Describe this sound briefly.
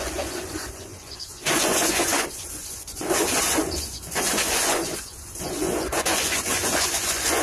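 Garden hose spraying water onto a car.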